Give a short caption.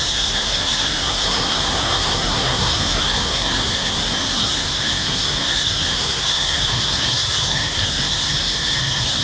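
A steady, shrill chorus of insects holding a high pitch without a break.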